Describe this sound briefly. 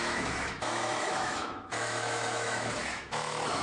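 DeWalt cordless reciprocating saw running and cutting through a cast-iron radiator's steel supply pipe, with a fast, steady buzz of blade strokes. It comes in several stretches that start and stop abruptly.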